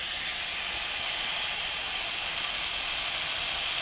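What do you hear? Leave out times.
Power sanding tool running steadily as it abrades the steel blade of Heinisch No. 12 tailor's shears, a continuous high hiss, resurfacing the blade to take out pitting and discolouration.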